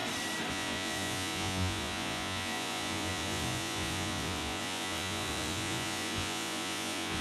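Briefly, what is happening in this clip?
Zelmer Wodnik 5 Profi System (619.5.B51E) vacuum cleaner running steadily in carpet-washing mode, its washing nozzle worked back and forth over a carpet: an even rushing suction with a steady high whine, and a few light knocks.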